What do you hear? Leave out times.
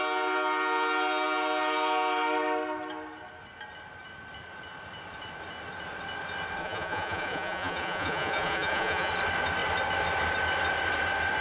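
Diesel freight locomotive's multi-note air horn sounding the grade-crossing signal: two long blasts, a short one and a final long one. Under it, a railroad crossing bell rings steadily. After the last blast, the locomotive's diesel engine grows louder as it draws up to the crossing.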